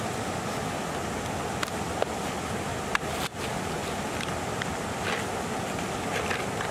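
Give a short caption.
Steady rush of river water pouring over a low weir, with a few light clicks and rattles from handling in between.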